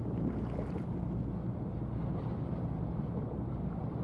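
Steady low rumbling noise of wind buffeting the microphone.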